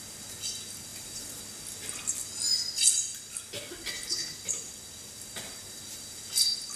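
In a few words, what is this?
clicks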